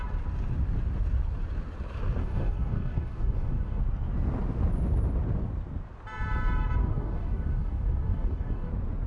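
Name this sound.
car horn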